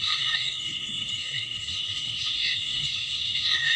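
Night chorus of crickets and other insects trilling steadily and high-pitched, with a few short, lower calls now and then.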